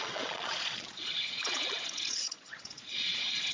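A hooked golden trout splashing and thrashing at the water's surface in the first second. After that comes the whirr of a spinning reel being cranked in two short spells.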